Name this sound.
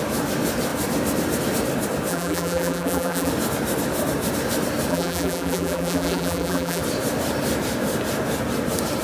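fur rubbing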